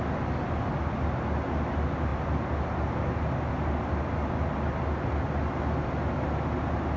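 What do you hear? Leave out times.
Airliner cabin noise: the steady low drone of the jet engines and airflow heard from inside the passenger cabin, unchanging throughout.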